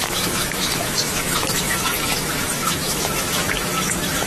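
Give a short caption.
A domestic cat grooming herself close up, her tongue and mouth working her fur in an irregular run of small wet clicks, over a steady low hum.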